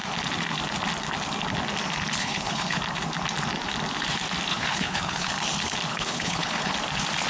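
Wood campfire crackling, with irregular small pops and snaps over a faint steady low hum.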